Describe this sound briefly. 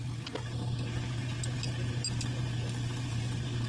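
Steady low hum of workshop machinery, with a handful of sharp metallic clicks and taps from hand tools on a lathe-style chuck as a screw compressor rotor is trued up in it.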